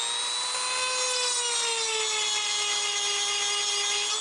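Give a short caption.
EzzDoo cordless rotary tool whining at high speed as its diamond bit grinds chainsaw chain teeth. The pitch drops several times as the bit bears down on a tooth and climbs back each time it eases off.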